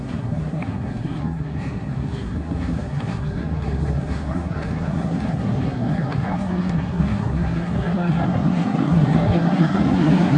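A steady low rumble that grows gradually louder, with faint soft ticks on top.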